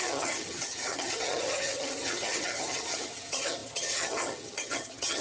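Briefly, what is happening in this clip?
Chopped onions sizzling in hot oil in an aluminium karai, stirred and scraped against the pan with a metal spatula.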